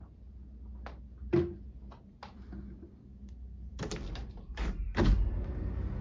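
A window being opened behind a sheer curtain: light clicks and knocks with one sharp knock about one and a half seconds in, then three short clattering strokes of the sash and handle. Once it opens, a steady hiss of street traffic comes in from outside.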